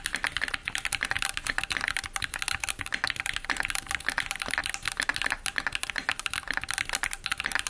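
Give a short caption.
Keychron Q1 aluminium mechanical keyboard with stock plate and case foam, factory-lubed Gateron Pro Red linear switches and OSA double-shot PBT keycaps, typed on fast and continuously.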